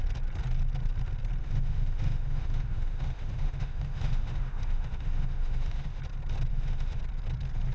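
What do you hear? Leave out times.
Honda Gold Wing GL1800 motorcycle cruising at a steady speed: a continuous low rumble of engine, road and wind noise, with the loudness wavering slightly throughout.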